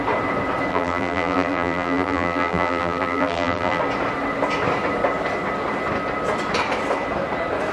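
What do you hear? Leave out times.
Escalator machinery running: a steady mechanical rumble with a constant high whine and light rattling of the moving steps.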